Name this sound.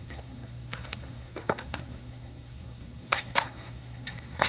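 cardboard box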